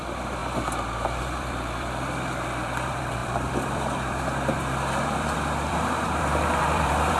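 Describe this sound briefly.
Toyota LandCruiser 80 Series four-wheel drive's engine working on a steep rocky off-road descent: it swells and eases a few times.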